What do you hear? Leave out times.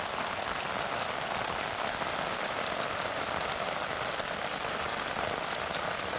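Heavy rain falling steadily, an even dense hiss of drops that holds at the same level throughout.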